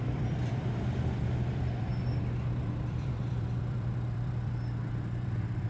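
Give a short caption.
An engine running steadily with a constant low hum.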